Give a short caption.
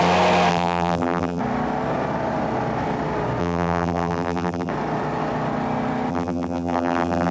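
Hovercraft engine and lift/thrust fan idling.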